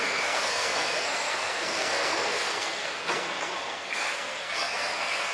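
Tekno EB48 1/8-scale electric RC buggies racing on a dirt track: a steady whine and hiss of motors, drivetrains and tyres, rising and falling as the cars pass. A single sharp knock about three seconds in.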